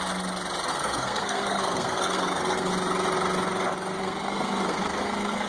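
Diesel engine of a Gradall 534C-9 telehandler running at a steady speed, its pitch shifting slightly a couple of times, with one sharp click about three and a half seconds in.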